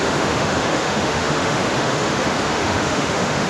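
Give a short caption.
Water rushing over a low waterfall and down rocky creek rapids, a steady, even rush of noise.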